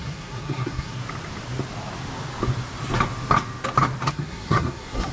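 Alpine coaster sled running on its metal rail track while being hauled up the climbing section toward the top: a steady low hum, with a run of rattling clicks and clacks from about halfway through.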